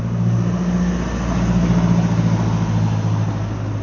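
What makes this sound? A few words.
car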